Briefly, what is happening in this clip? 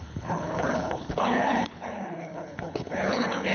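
Two month-old pit bull puppies play-fighting, growling in repeated rough bursts. After a brief growl early on.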